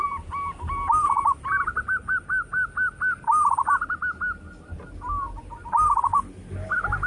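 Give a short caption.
Zebra dove (Javanese perkutut) cooing over and over.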